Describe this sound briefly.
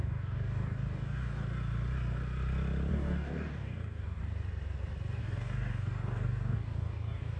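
Motorcycle engine running, its pitch rising and falling as the throttle is opened and eased.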